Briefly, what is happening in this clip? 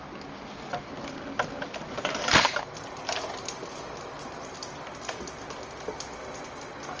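Crepe batter being stirred in a stainless steel mixing bowl.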